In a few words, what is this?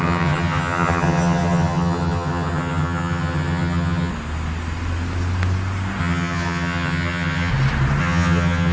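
motorcycle engine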